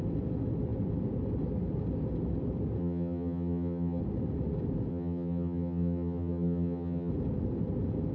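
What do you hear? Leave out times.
Steady rumble of a jet airliner in cruise, heard from inside the passenger cabin, deep and even with no change in pitch.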